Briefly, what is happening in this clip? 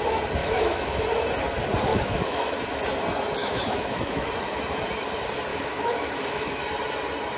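Covered hopper cars of a freight train rolling slowly past: a steady rumble of steel wheels on the rail with a faint steady wheel squeal.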